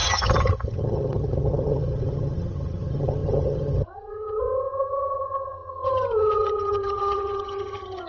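A loud crash, then a low rumbling noise, then one long wolf howl that rises in steps, holds, and sinks partway through before cutting off near the end.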